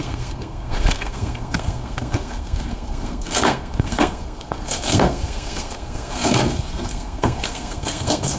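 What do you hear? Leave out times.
Cardboard shipping box being opened and handled: irregular taps, scrapes and rustles as the lid and flaps are pulled open.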